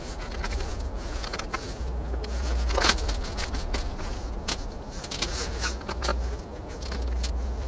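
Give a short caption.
Aluminium foil and a foil tray crinkling and clicking as pieces of food are picked up and laid on the foil, in scattered short crackles.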